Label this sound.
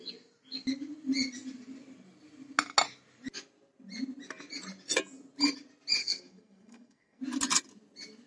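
bird, dishes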